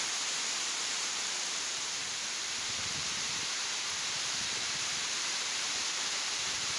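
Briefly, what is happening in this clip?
Heavy rain falling, a loud steady hiss.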